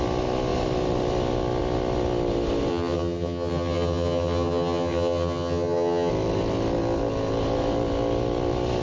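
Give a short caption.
Quad ATV engine running steadily at cruising speed, heard from on board.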